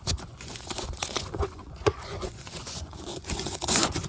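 A steel blade chopping into the base of a bamboo shoot among dry leaf litter: a run of crunching, tearing cuts, the loudest near the end.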